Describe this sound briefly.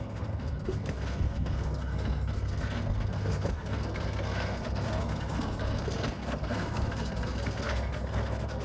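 Antique flywheel stationary gas engines running: a steady low hum with irregular sharp pops and knocks.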